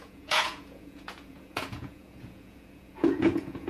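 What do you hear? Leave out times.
A few knocks and clicks as the blender jug and its lid are handled and fitted.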